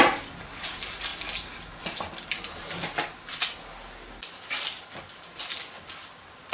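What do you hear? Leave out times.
Large kitchen knife cutting through a chilled cream cake and the aluminium foil wrapped around its base.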